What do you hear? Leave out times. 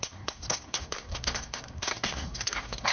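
Blacksmith's hammer striking steel at an anvil: sharp metallic blows on a set tool held against a spring-steel knife blank and on the blade itself.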